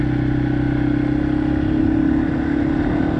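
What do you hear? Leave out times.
Yamaha XT250's air-cooled single-cylinder engine running as the motorcycle is ridden. Its pitch sags and climbs again a few times.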